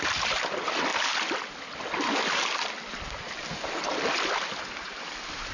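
Creek water splashing and sloshing in irregular swells over a steady running-water hiss.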